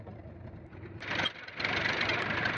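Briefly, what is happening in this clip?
Hammer blows on a steel punch against a rotavator gearbox's cast-iron housing, knocking at a stuck part.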